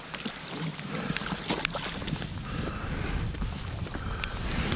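Wind buffeting the microphone in a low, steady rumble, with scattered light clicks and knocks throughout.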